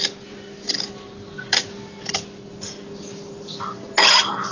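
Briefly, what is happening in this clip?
Pumpkin-carving tool clicking and scraping against a pumpkin in short strokes.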